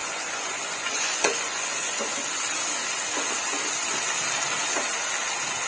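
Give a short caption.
Shrimp paste sautéing with tomatoes, onion and garlic in pork fat in a nonstick pan, sizzling steadily while a wooden spatula stirs and scrapes through it, with a few light knocks of the spatula against the pan.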